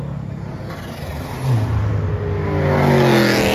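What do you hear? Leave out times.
Several sports cars, among them a Hyundai Veloster, a Ford Mustang RTR and a Chevrolet Camaro, accelerating hard past one after another.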